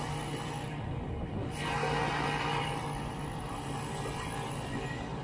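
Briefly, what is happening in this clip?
1967 Ski-Doo Olympique's single-cylinder two-stroke engine running steadily while the sled travels.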